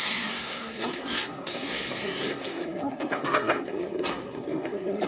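Domestic birds calling: a steady run of low calls, with a few light scratches of grain being picked over by hand on a bamboo winnowing tray.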